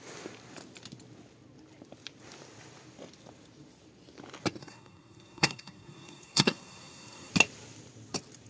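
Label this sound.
knocking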